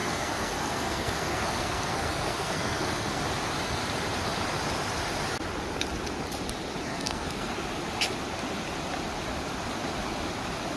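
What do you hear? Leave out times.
Steady rush of a shallow mountain stream running over stones.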